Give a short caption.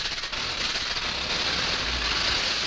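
Rock-loading machinery in a tunnel heading.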